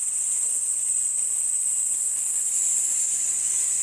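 A woman's long, steady 'sss' hiss as she lets her breath out slowly and evenly through her teeth. This is a singers' breath-support exercise: air drawn in through the nose into the belly, then released on the letter S.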